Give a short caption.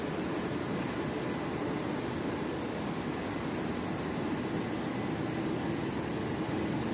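Semi-automatic rice milling unit running: its milling machines working together in a loud, steady mechanical drone.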